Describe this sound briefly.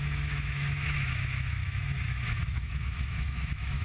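Rally car driving at speed on a snowy track: a steady, loud, low engine and road rumble, with the pitch shifting a little as the engine speed varies.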